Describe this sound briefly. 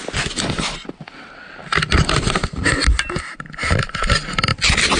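Footsteps crunching through fresh, deep snow: irregular crunching steps.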